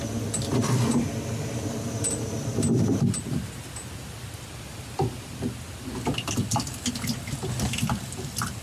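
Food being spooned and poured from a small metal camp pot into plastic cups: soft wet plops, with scattered light scrapes and clinks of the spoon against the pot. A low steady hum stops about a third of the way in.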